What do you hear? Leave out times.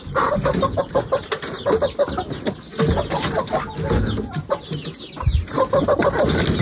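Chickens clucking in short, irregular calls, with a few scattered light knocks.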